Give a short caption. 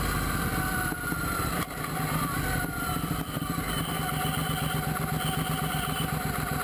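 Triumph Speedmaster's parallel-twin engine on the move, pulling through the gears with several steps in pitch.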